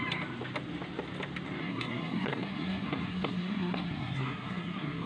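A motor vehicle engine running as a steady low hum that swells a little in the middle, with a few sharp clicks scattered through it.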